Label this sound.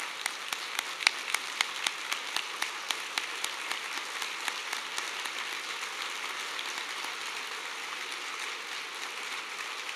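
applause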